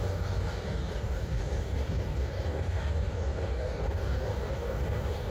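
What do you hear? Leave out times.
Loaded freight flatcars rolling past, their steel wheels running steadily on the rails with a continuous rumble and rapid clicking.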